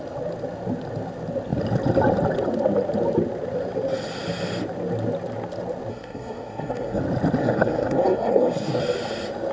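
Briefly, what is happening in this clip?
A scuba diver breathing through a regulator underwater.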